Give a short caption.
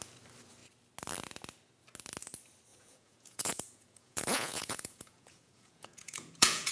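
Nylon zip ties ratcheting as they are pulled tight around a bundle of wires, in about five short bursts of rapid clicks, with cables being handled in between.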